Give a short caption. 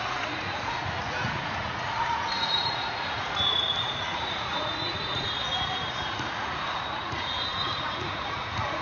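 Volleyball being played in a large, echoing tournament hall: a steady din of many voices from spectators and players, with the sharp smacks of the ball being served, passed and spiked during a rally. Short high-pitched tones come and go over the din.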